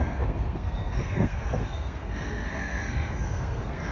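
Gulls giving harsh, repeated calls, one after another about once a second, over a steady low rumble.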